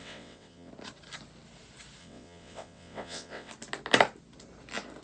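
Product packaging being handled and worked open by hand: scattered short rustles and clicks, the loudest a little after four seconds in.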